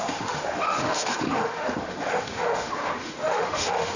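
A litter of puppies whining and yipping, many short overlapping calls.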